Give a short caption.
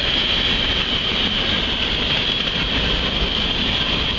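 Freight train cars rolling past at speed: a loaded mixed freight of flatcars, tank car, covered hoppers and boxcars making a steady heavy rumble, with a steady high-pitched tone above it.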